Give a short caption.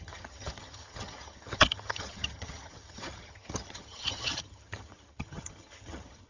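Footsteps of a person hiking in trail-running shoes over a dirt path strewn with dry grass and sticks, in an irregular run of steps.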